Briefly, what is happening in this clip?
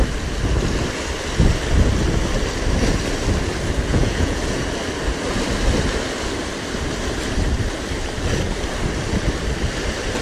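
Wind buffeting the microphone in gusts, over the steady wash of sea surf.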